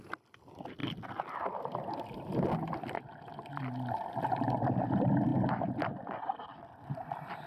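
Underwater water noise picked up by a snorkeler's swimming camera: rushing and gurgling water with scattered clicks and knocks as the swimmer kicks with fins, building up about half a second in.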